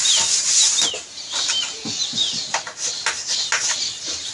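A cloth wiping chalk off a blackboard: faint, irregular rubbing strokes and light knocks. Birds chirp in short falling notes in the background.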